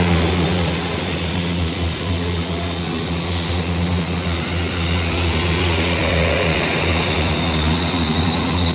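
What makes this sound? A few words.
truck engine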